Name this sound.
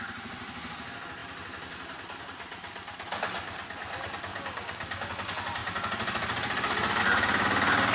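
outdoor ambience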